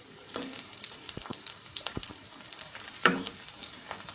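Crushed garlic frying in hot soybean and coconut oil in a karahi, sizzling with many small crackles, while a metal spoon stirs it. The garlic is being fried lightly so it doesn't burn. There is one louder knock about three seconds in.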